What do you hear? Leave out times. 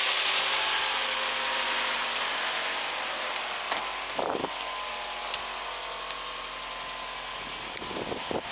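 Mitsubishi Lancer's 2.0-litre 4B11 four-cylinder engine running steadily, gradually growing fainter.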